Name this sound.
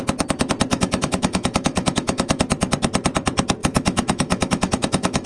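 hammer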